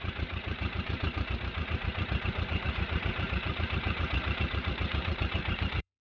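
Swaraj 724 FE tractor's diesel engine running at a steady low speed, an even fast chugging of about ten beats a second, which cuts off abruptly about five and a half seconds in.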